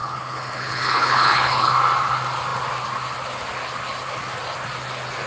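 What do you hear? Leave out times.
HO-scale model train, an EMD GT26CW diesel locomotive hauling passenger coaches, running past on the track with a steady low hum.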